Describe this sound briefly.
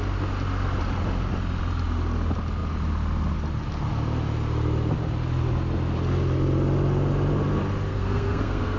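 BMW R nineT's air/oil-cooled boxer twin running under way, its pitch rising and falling repeatedly with the throttle, over steady wind and road noise.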